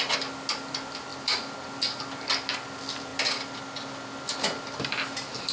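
Irregular sharp clicks, two or three a second, the loudest about a second in, over a faint steady low hum.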